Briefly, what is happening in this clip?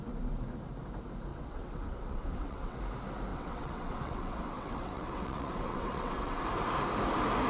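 Automatic car wash heard from inside the car.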